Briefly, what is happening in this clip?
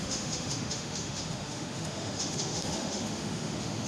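Outdoor ambience.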